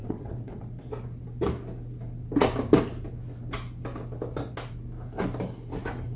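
Hands working at the plastic side cover of an XYZ da Vinci 3D printer, trying to pry it off: scattered small clicks and knocks of plastic, with two louder knocks close together about two and a half seconds in.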